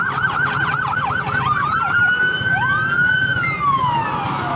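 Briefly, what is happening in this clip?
Police siren on a sheriff's vehicle, starting suddenly in a fast yelping warble.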